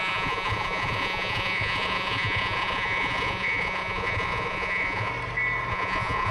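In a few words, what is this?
train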